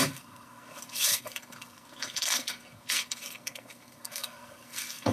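Close handling noise of hands working small items, such as fishing line on a homemade rod: a sharp click about a third of half a second in, rustling scrapes, another click about two and a half seconds in, and a last rustle near the end.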